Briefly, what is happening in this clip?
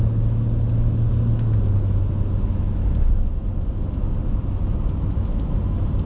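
In-cabin noise of a 2008 Audi A6 C6 Avant with the 2.4-litre petrol V6, cruising at motorway speed: a steady low rumble of engine, tyres and road.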